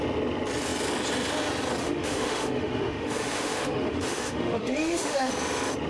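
Electric grinding wheel shaping a piece of selenite held against it, a steady rasping grind whose hissing top comes and goes every second or so as the stone is pressed to the wheel and eased off.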